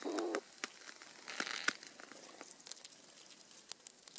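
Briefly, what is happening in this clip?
Eurasian red squirrel cracking and chewing sunflower seeds close to the microphone, a stream of small quick clicks.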